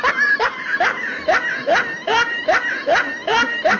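A man's voice giving rapid, repeated short cries, about three or four a second, each rising in pitch.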